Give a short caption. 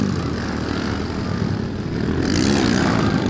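Dirt bike engines revving and running on an enduro track, with the pitch rising and falling as the throttles open and close.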